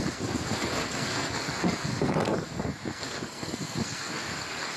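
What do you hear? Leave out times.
Heavy rain in a gusting windstorm.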